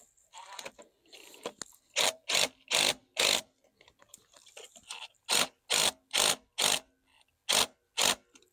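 Cordless electric ratchet run in short trigger bursts, about ten in three groups of four, four and two, tightening the EGR valve's mounting bolts.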